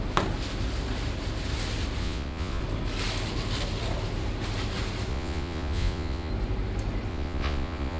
cologne, south, chlodwigplatz, sb bäckerei
soundmap: cologne/ nrw
sb bäckerei am chlodwigplatz, nachmittags
project: social ambiences/ listen to the people - in & outdoor nearfield recordings